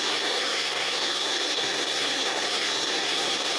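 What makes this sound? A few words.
ambient noise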